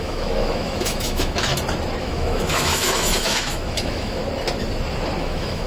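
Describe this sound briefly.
Steel U hooks rattling and clanking against each other and the walls of a hexagonal tumbling barrel with a wet load, the metal clinking again as handfuls of hooks are pulled out.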